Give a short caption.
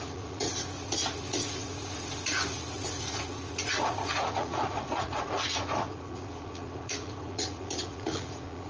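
Food being stirred in a cooking pot on the stove.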